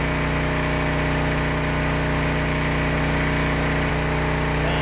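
Harbor Freight 212 cc gasoline semi-trash water pump running steadily at a constant speed, under a steady hiss of water spraying from a fire hose nozzle.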